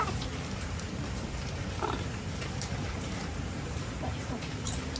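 A monkey gives one short, loud squeal right at the start, its pitch rising then falling, during a squabble over a banana; a fainter call follows about one and a half seconds in, with a few soft clicks later.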